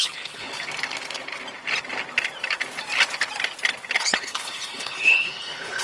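Chiba Urban Monorail 0 Series train running sounds, heard from the cab and played at five times speed, so they come out as a rapid chatter of clicks and squeaks. Short rising whistles come in near the end as the train pulls away from a station.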